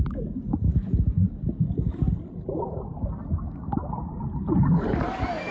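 Muffled, heavy rush and gurgle of Dudhsagar waterfall's water, heard close up with the highs dulled, with many dull low knocks. Faint voices come through near the end.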